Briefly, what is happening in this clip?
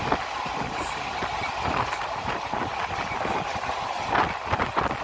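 Passenger train coach running along the track, heard from inside at a window: a steady running noise with the clatter of wheels on rails.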